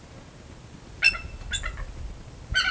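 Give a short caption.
A bald eagle calling in short, high chirps, six in all.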